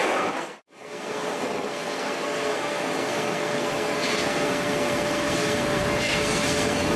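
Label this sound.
diesel locomotive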